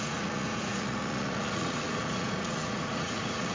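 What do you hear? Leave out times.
Steady hum of an engine running nearby, over general road-traffic noise, holding constant in pitch and level.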